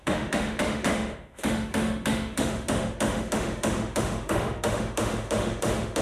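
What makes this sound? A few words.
hammer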